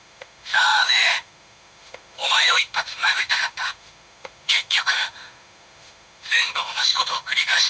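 Recorded voice lines played through the small built-in speaker of a CSM V Buckle, the Kamen Rider Ryuki belt replica: four short spoken bursts with quiet gaps between them. The sound is thin, with no low end.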